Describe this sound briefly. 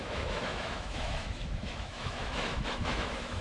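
Water spraying hard from a hose nozzle, rinsing washed-off soap.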